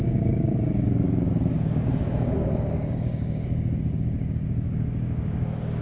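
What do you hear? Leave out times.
Motorcycle engine idling steadily while stopped.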